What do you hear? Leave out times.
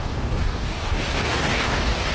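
Wind buffeting the microphone over small sea waves washing against a concrete seawall.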